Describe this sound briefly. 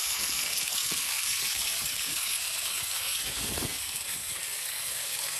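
Rain runoff rushing and splashing over rocks, a steady hiss of flowing water that changes abruptly a few times. A few low gusts of wind buffet the microphone.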